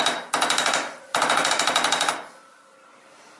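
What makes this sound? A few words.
hammering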